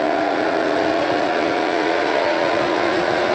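NASCAR Pinty's Series stock car's V8 engine, heard from the in-car camera, running at steady revs on track with little change in pitch, over a haze of road and wind noise.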